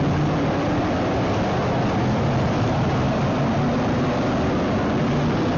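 Several figure-8 race cars' engines running hard as the pack passes close by, a loud, constant mix of engines that overlap and shift a little in pitch.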